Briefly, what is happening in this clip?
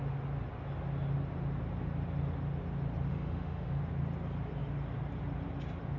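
Steady low hum of a running motor.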